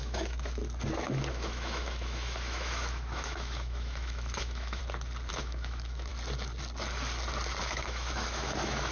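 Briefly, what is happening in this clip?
A cardboard parcel being unpacked by hand: box flaps pulled open, kraft packing paper and bubble wrap crinkled and torn, with many sharp clicks and scrapes scattered throughout.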